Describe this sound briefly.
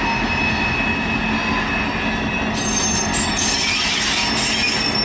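Diesel locomotives X49 and H2 hauling a freight train slowly closer, their engines running steadily.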